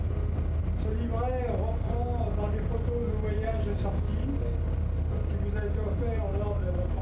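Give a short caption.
Steady low hum of a tour boat's engine running under a man's voice speaking through a microphone and loudspeaker.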